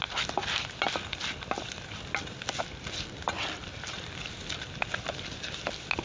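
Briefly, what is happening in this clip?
Ground Italian sausage frying in a hot, oiled cast-iron Dutch oven.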